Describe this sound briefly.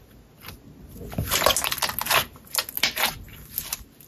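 Hands squishing and folding soft, glossy mixed slime: sticky crackling squelches in a few bursts.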